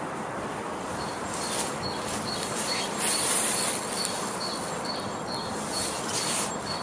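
Outdoor ambience: a steady hiss with a faint, high chirp repeated two to three times a second, starting about a second in, and brief airy rushes around the middle and near the end.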